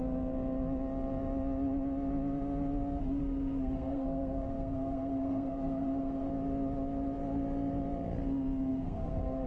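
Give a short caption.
A sport motorcycle's engine drones steadily at cruising speed.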